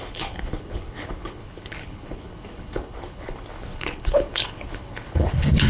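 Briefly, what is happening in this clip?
Close-miked chewing of a sausage.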